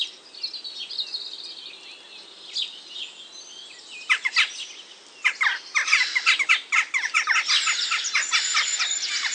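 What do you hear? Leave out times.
A chorus of songbirds: many overlapping high chirps and fast trills.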